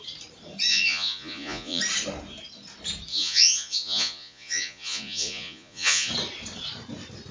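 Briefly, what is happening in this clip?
A flock of domestic canaries chirping: short, high calls from several birds overlapping almost without pause.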